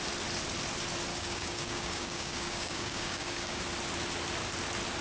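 Heavy tropical downpour: a steady, even hiss of rain pouring down onto foliage and the ground.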